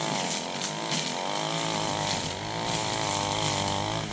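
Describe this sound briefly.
Gas string trimmer running and cutting grass and weeds, its engine revving up and down over and over as the throttle is worked.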